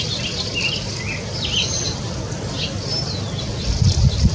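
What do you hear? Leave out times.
Wild birds chirping and calling around a feeder: many short whistled notes and chirps, some rising or falling, from several birds, with a few low thumps scattered through.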